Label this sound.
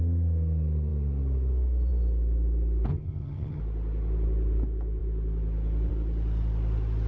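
car engine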